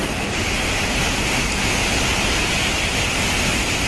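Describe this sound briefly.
N700-series Shinkansen bullet train passing through the station at speed on the track beside the platform.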